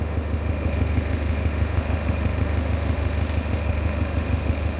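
A vehicle engine idling steadily with an even low hum.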